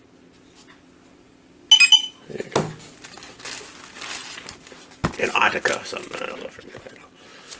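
Plastic comic-book bag crinkling as a comic is handled and slipped into it, with a short, sharp, loud sound about two seconds in and a knock just after.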